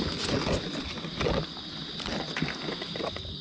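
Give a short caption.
Irregular rustling and crunching of dry leaf litter as someone walks and forages on the forest floor.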